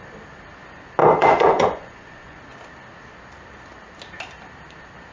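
A quick run of four sharp knocks on kitchenware, about a second in, with a few faint clicks before and after.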